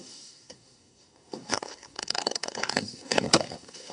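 A disposable diaper rustling and crinkling as it is handled close to the microphone, with scattered sharp handling clicks. It is mostly quiet for the first second and a half, with a burst of crinkling around two seconds in.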